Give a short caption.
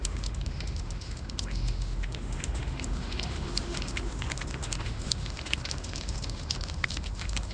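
Kittens eating wet cat food from a plate: wet chewing and smacking with many quick clicks, over a steady low rumble.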